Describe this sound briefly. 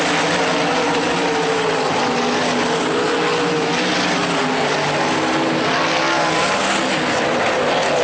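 A field of limited sprintcars racing on a dirt oval, several V8 engines running hard at once. Their overlapping engine notes rise and fall as the cars go through the turns.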